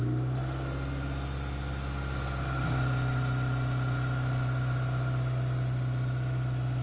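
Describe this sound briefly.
Dodge Neon SRT-4's turbocharged 2.4-litre four-cylinder idling steadily, freshly rebuilt and reinstalled and on its first break-in run.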